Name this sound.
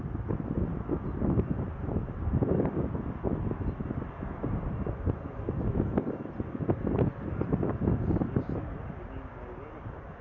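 jet airliner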